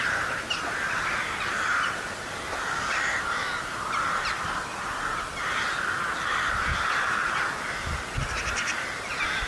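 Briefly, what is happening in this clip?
A flock of birds calling over one another without pause, many short repeated calls overlapping into a continuous chorus.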